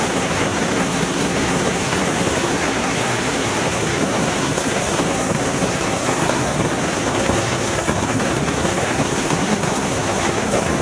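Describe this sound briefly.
Riding noise from a BMW S1000XR motorcycle on the move: a steady rush of wind on the bike-mounted microphone.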